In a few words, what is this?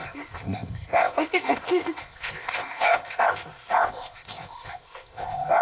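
dog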